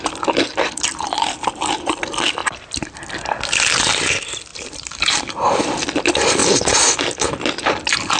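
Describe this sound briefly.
Bites into crispy, cheese-crusted birria tacos.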